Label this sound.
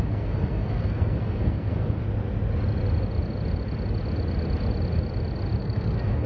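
cricket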